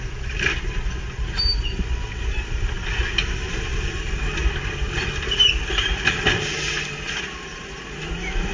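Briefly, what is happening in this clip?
CNG-powered garbage truck engine running as the truck drives slowly, with a low rumble throughout.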